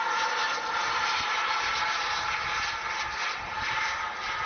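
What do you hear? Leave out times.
RC model jet's turbine engine running in flight overhead.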